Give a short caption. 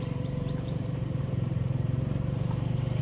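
A vehicle engine running steadily, growing gradually louder.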